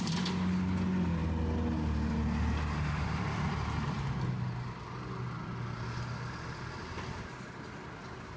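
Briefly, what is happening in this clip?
Hino side-loader garbage truck's diesel engine running while its automated arm tips a wheelie bin into the hopper.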